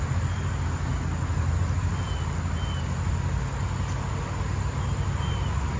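Open-air park ambience: a steady low rumble with several short, faint bird chirps scattered through it.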